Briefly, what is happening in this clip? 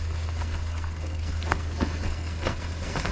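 Electric mountain bike riding over a rough, muddy trail.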